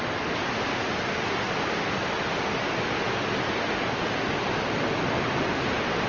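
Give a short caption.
Ocean surf breaking and washing up a beach, a steady roar of waves.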